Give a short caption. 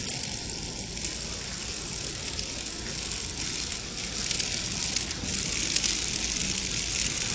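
Small plastic toy car rolling over stone paving tiles, its wheels rattling, against a steady outdoor hiss.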